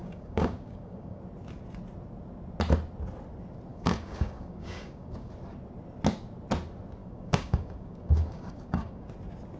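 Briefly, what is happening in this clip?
Trading cards in rigid plastic toploaders being handled, stacked and set down on a tabletop.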